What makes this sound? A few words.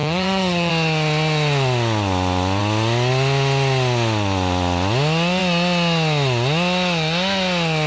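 chainsaw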